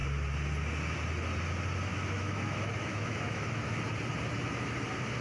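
Intercity coach's diesel engine idling close by, a steady low rumble, with a faint steady high whine running through it.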